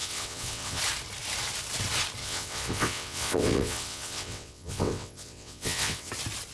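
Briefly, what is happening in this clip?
Plastic-gloved hand tossing wet winter greens with chili seasoning in a stainless steel bowl: crinkling of the glove and leaves, with several sharp knocks against the bowl.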